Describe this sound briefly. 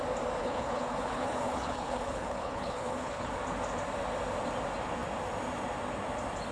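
Class 91 electric locomotive moving slowly with a train of coaches, giving a steady mechanical hum and rumble with a low drone underneath.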